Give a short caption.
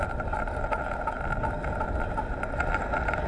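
Wind and road rumble on the microphone of a bicycle-mounted dashcam while riding, under a steady high whine.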